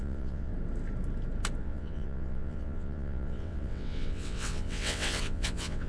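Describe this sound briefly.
Eating a bacon barbecue steakburger with crispy fried onions.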